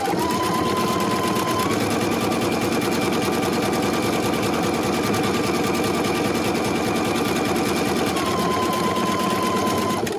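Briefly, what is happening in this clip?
Husqvarna Viking Epic 95Q sewing machine running steadily as it sews out a buttonhole. Its motor whine steps up and down in pitch several times.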